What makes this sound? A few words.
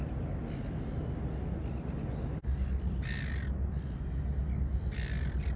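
bird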